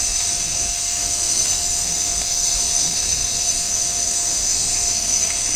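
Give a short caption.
Chorus of night insects: crickets trilling, a continuous high shrill sound.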